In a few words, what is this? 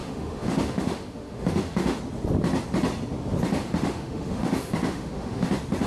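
freight train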